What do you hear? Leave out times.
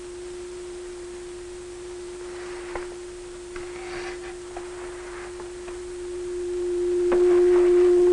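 Steady pure tone of about 330 Hz from an audio oscillator played through a horn loudspeaker, setting up a standing wave against a baffle.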